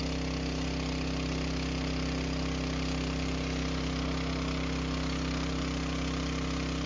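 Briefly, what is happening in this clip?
Motor-driven pressure washer pump running steadily, with the hiss of its water jet spraying onto engine parts in a metal tray.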